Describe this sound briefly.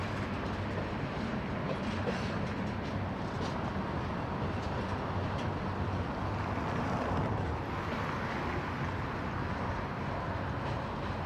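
Freight cars of a mixed freight train rolling past: a steady rumble with wheels clattering over the rail joints.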